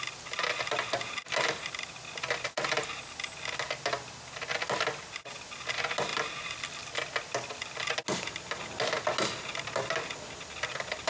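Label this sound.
clicking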